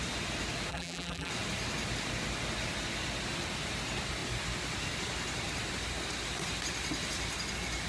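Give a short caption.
Steady background hum and hiss.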